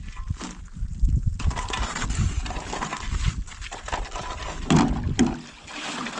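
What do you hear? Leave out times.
Two shovels turning wet cement mix in a metal wheelbarrow: wet scraping and sloshing.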